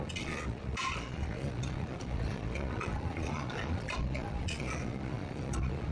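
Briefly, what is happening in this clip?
Metal ladle stirring paneer gravy in a pressure cooker, with irregular clinks and scrapes of the ladle against the pot.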